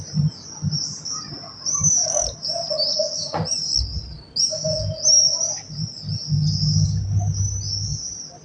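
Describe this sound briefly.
A flock of common swifts screaming in flight.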